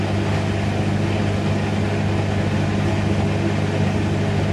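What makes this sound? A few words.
washing machine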